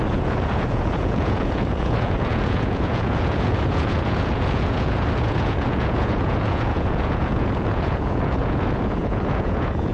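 Loud, steady rumbling noise of a moving vehicle, with wind buffeting the microphone.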